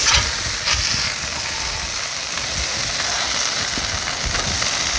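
Patty melt frying in oil on a Blackstone steel griddle top, a steady sizzle. A steel spatula clacks and scrapes on the griddle plate twice, sharply about a third of a second in and more lightly just under a second in.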